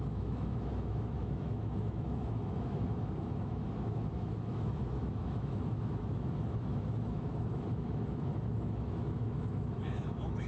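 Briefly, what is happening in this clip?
Steady road and engine noise inside a small Chevy Spark hatchback's cabin while driving on a highway.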